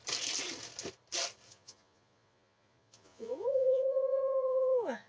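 Brief rustling and scuffing as the rolled rubber mat is handled, then a woman's long, high, steady excited squeal that glides up at the start and drops off at the end.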